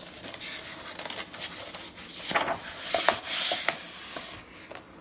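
A page of a large hardcover picture book is turned, then a hand sweeps across the open spread to flatten it. The paper rustles and rubs, loudest in the middle, and two light clicks come near the end.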